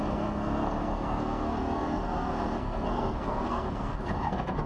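Cross-country rally car engine running hard at speed, heard from inside the cabin, with the rumble and rattle of the car on a dirt track. A run of sharp clicks and knocks comes about four seconds in.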